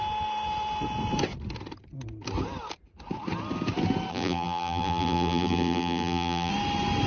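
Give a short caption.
Power drill with a twist bit boring holes in a narrowboat's steel roof.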